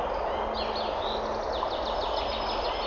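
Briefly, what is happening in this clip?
Rushing water of a small cascading forest stream, a steady rush, with songbirds singing over it in quick trilled and chirping phrases.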